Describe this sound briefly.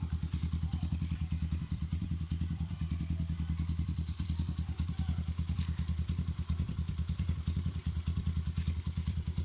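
Suzuki Raider 150 single-cylinder four-stroke engine, bored out to 235cc and fitted with an MRBA racing exhaust pipe, idling steadily, warming up just after a morning cold start.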